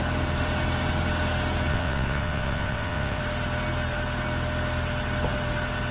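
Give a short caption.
Car engine idling, a steady low hum.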